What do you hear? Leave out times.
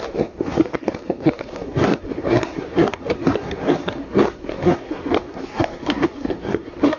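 Ice dusted with matcha powder being bitten and chewed close to lapel microphones: a dense, continuous stream of crunching crackles.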